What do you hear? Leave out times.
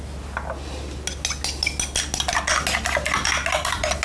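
A fork beating eggs in a small ceramic bowl.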